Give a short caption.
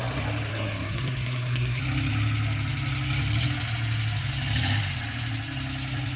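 Air-cooled Porsche 911 flat-six engines revving hard, the pitch climbing and dropping again and again through gear changes.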